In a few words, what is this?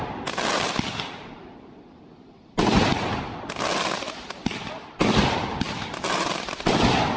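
fireworks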